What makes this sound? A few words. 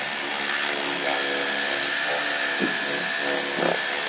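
polisher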